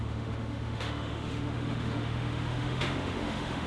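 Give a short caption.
Off-road buggy's engine revving up and down in repeated surges as it drives through a muddy water crossing.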